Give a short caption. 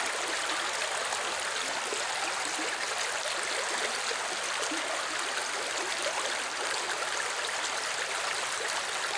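Small river running over rocks: a steady rush of flowing water with fine trickling and gurgling detail.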